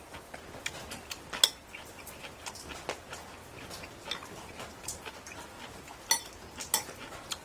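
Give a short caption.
Eating sounds: metal chopsticks clicking and scraping against a plate and a small bowl, with scattered sharp clinks.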